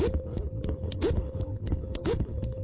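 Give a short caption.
River current heard underwater: a loud, steady low rumble of fast-flowing water.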